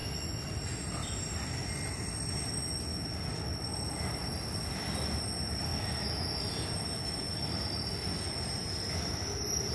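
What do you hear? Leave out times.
Norfolk Southern rail-train flatcars loaded with strings of welded rail rolling past: a steady rumble of steel wheels on the rails with a continuous high-pitched wheel squeal.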